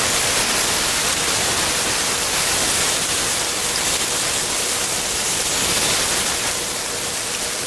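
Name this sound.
sizzling meat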